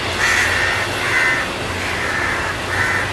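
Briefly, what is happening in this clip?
Crows cawing, many short harsh calls following one another unevenly, over a steady low rumble.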